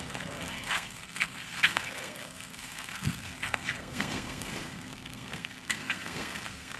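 Crinkly lining of a kitten play tunnel crinkling and crackling in irregular bursts as kittens wrestle inside it.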